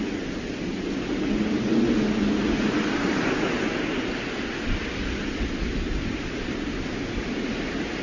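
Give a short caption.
Sea waves washing on a shore in strong wind, a steady rushing that swells and falls.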